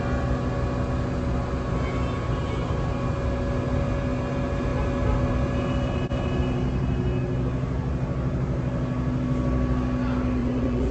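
Electric tram heard from on board: a steady low rumble with several constant humming tones, one of which grows stronger near the end.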